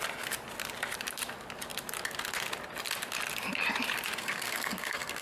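Plastic packaging crinkling and rustling as small paper craft pieces are worked out of it, with many short sharp crackles.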